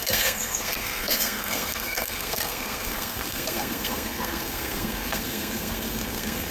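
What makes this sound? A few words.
metal skewers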